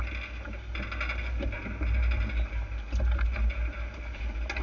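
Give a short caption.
Water rushing and splashing along the hull of an Enterprise sailing dinghy under way, over a steady low rumble, with several sharp knocks along the way.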